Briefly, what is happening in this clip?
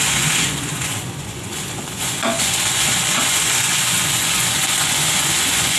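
Shredded boiled chicken gently sizzling in oil in a nonstick frying pan on a low flame while it is stirred and tossed with a spatula.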